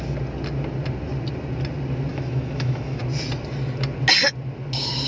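Steady low drone of a car's engine and tyres heard from inside the cabin while driving on a concrete road, with light scattered ticks and rattles. A person coughs briefly about four seconds in.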